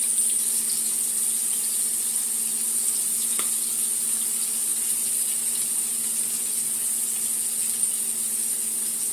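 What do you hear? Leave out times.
Breaded catfish nuggets deep-frying in a skillet of hot oil, giving a steady, even sizzle. A faint steady hum lies beneath it.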